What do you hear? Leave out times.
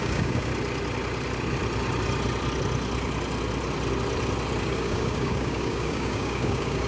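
Tractor engine running steadily under load, driving a thresher that is threshing pearl millet heads. The tone shifts abruptly a few times.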